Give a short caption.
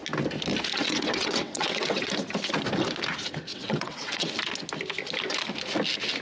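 Wiring harness in corrugated plastic loom being pushed by hand through a truck's firewall grommet: continuous rustling, scraping and irregular clicking of plastic loom and wires against rubber and sheet metal.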